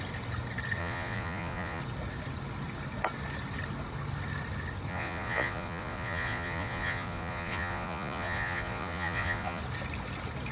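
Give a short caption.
River water trickling and lapping around an inflatable kayak, with a few sharp clicks.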